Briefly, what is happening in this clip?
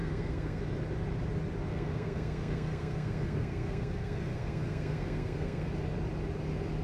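Steady hum of a running engine or motor, unchanging in pitch.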